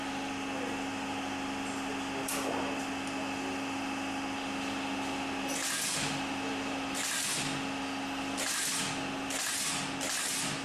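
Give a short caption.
Wire side lasting machine working along the side of a boot, firing a series of short, sharp strokes as it pulls the upper over the last and fastens it with wire.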